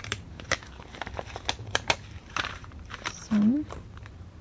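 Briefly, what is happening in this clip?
A plastic backing sheet of adhesive Velcro dots crinkling as it is handled, with irregular crackles and clicks as dots are peeled off the backing; a few louder clusters of crackling come through.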